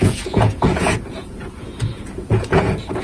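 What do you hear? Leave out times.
Hands working on a DeWalt DW735 thickness planer taken apart for repair: irregular knocks, clicks and clatter of its plastic housing and metal parts being handled.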